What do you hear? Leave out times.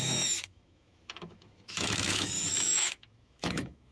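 Cordless impact driver backing out Torx T30 screws from a pickup's tailgate.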